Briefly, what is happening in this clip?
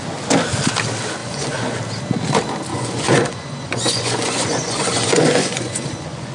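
Dry fallen leaves crunching and crackling in scattered short bursts over a low, quiet background.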